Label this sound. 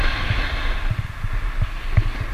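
skis on snow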